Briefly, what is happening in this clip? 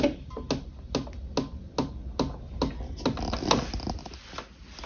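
FoodSaver vacuum sealer working.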